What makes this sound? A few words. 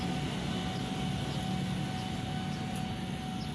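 motorcycle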